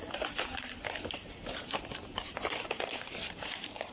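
A sheet of coloured paper rustling and crinkling as hands fold and press it into pleats, a run of short, irregular crackles.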